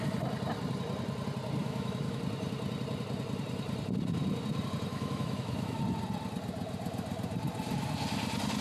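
Cruiser motorcycle engine idling steadily, with a single clunk about four seconds in, then rising in revs and getting louder near the end.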